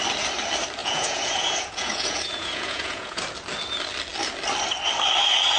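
Gas torch flame hissing steadily against a clogged two-stroke saw muffler, burning the carbon out of it, with rain falling. A steady high tone comes in about four and a half seconds in.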